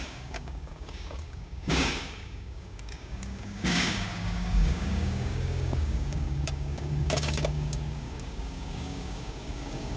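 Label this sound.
car engine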